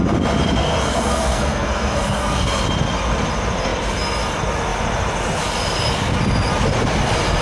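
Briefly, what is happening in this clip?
GO Transit bilevel passenger train rolling slowly into the station, cab car first, its wheels running over the rails with a steady low rumble.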